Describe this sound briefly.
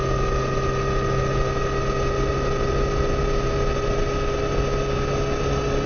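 Kawasaki Z900RS inline-four engine running through its stock full exhaust system while cruising.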